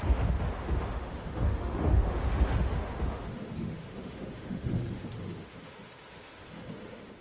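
Thunderstorm: thunder rumbling over steady rain. The rumble is loudest in the first few seconds and dies away toward the end.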